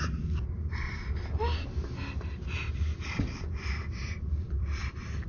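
A baby breathing in short, quick, excited huffs and gasps, about two a second, while held up to stand and step. There is one tiny rising squeak about one and a half seconds in.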